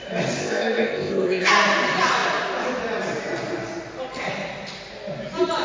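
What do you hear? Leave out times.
Indistinct voices of people talking in a large hall.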